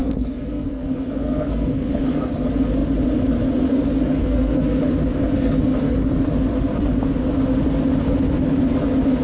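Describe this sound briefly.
Wind buffeting the microphone of a bike-mounted action camera, over a steady hum from the bicycle rolling along the road.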